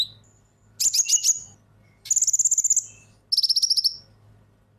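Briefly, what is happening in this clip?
Male kolibri ninja (van Hasselt's sunbird) singing.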